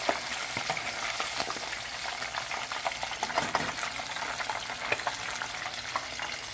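Braised adobo chicken wings deep-frying in a pot of hot oil, browned briefly to golden: a steady sizzle with many short, sharp crackles scattered through it.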